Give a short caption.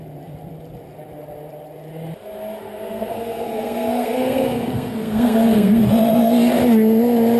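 Rally car engine heard out of sight on a special stage, revving hard under acceleration. The revs climb and drop back sharply several times as it shifts gear.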